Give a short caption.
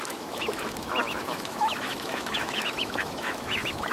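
A flock of waterfowl calling: a dense chorus of many short, overlapping honking and quacking calls.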